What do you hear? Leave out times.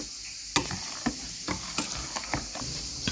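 Sauce simmering in a pan, with scattered small pops and spoon clicks over a steady high hiss.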